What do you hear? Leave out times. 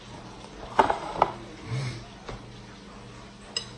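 A handful of sharp knocks and clinks at a table.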